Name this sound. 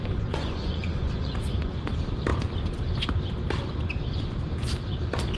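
tennis ball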